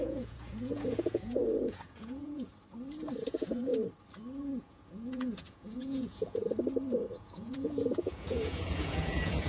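A pigeon cooing over and over, a steady run of rising-and-falling coos a little more than one a second. Near the end, the coos give way to the running of an engine.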